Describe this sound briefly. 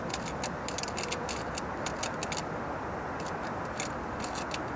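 Many small, irregular metallic clicks and taps as an adjustable wrench works the brass nut on a pool light's clamp band, drawing the clamp tight around the light's face ring. Steady outdoor background noise runs underneath.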